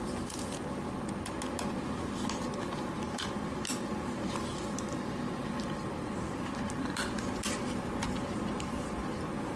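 Small sharp clicks and taps from a Sony WM-DD9 Walkman cassette player being handled, and its cassette door being unlatched and opened. The clicks are scattered, and the loudest come in two quick pairs, about three and a half and about seven and a half seconds in.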